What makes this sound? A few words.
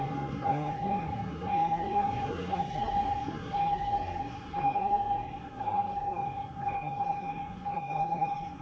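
level crossing alarm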